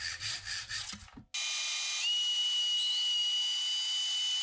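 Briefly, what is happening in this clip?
Handsaw ripping through a board with quick, even strokes.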